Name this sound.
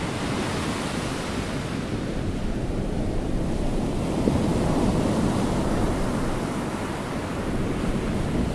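ambient noise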